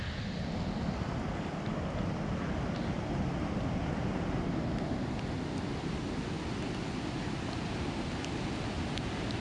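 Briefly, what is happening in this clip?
Rushing floodwater: a steady, loud rush of water with wind buffeting the microphone.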